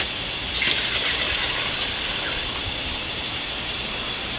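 Steady hiss of a gas cooker burner running under a water-bath canner as the water heats toward a boil, with a few faint knocks about half a second in. The sound cuts off suddenly near the end.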